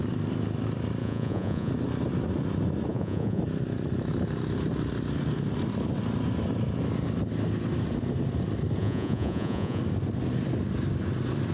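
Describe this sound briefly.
Motorcycle running at road speed, heard from on the moving bike: a loud, steady rumble.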